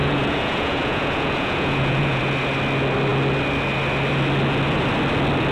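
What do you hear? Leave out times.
Electric motor and propeller of a HobbyZone Super Cub RC plane in flight, heard from a camera on the airframe: a loud steady whine over rushing air, its pitch stepping up and down a few times.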